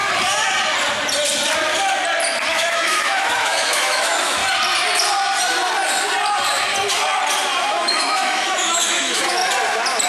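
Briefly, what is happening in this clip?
Basketball game in a gym: the ball bouncing on the hardwood floor and sneakers squeaking, under a steady din of indistinct voices from players and spectators, echoing in the hall.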